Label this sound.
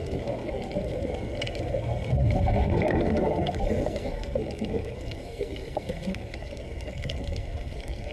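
air bubbles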